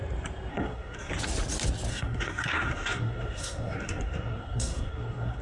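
Paper instruction leaflet handled and shifted by hand: rustling and crinkling with a few sharp crackles, loudest about two seconds in.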